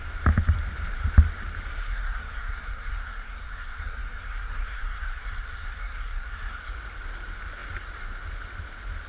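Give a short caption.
Fast river current rushing and splashing steadily, with a low rumble of wind on the microphone.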